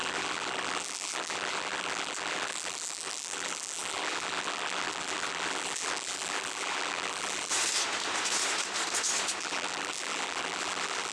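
Masking tape being peeled off a canvas, crackling and ripping in several short spells over a steady hiss and low hum.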